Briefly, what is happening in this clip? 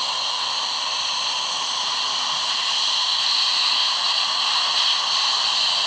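Dental suction hissing steadily as the saliva ejector draws air and saliva from the patient's mouth.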